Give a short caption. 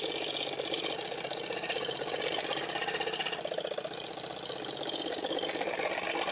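Homemade drill-powered table scroll saw running steadily, its fine blade moving up and down as it cuts through a thin wooden board.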